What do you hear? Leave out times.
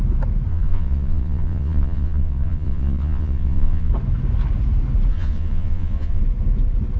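Car driving slowly, a steady low rumble of engine and tyres on the road.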